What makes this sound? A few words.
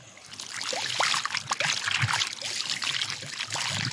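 hose water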